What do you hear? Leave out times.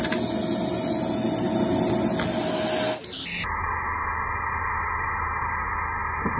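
A LEGO vacuum engine running: a steady rushing noise with a low hum.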